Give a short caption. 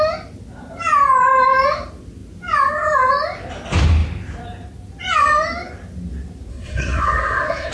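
A domestic cat meowing over and over, about nine separate high-pitched, drawn-out meows, each rising and falling in pitch.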